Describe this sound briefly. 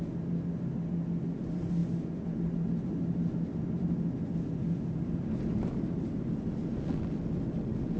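Mitsubishi Pajero Mini kei SUV driving at a steady cruise: an even engine drone with constant tyre and road noise.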